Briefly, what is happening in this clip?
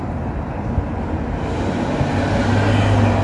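Vehicle engine noise.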